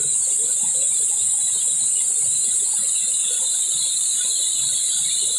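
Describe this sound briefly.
A loud, steady, high-pitched chorus of insects droning without a break, with a lower buzzing layer underneath.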